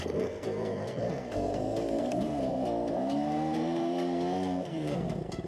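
Dirt-bike engine revving hard, its pitch rising and falling as the throttle is worked on a steep climb; from about four and a half seconds in it drops to low revs with a rapid, even putter.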